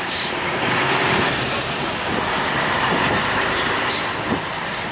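Running noise of a moving vehicle: a steady low engine hum under constant road and wind noise, with a few light knocks.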